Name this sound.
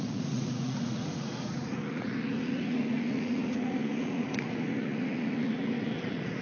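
vehicle engine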